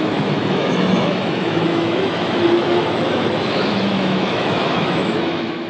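Steady exhibition-hall background noise, with a faint wavering high whine from the radio-controlled log crane's motor as its grapple lifts a log; the whine stops near the end.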